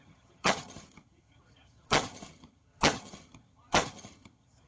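Rifle fired five times, single aimed shots spaced roughly a second apart.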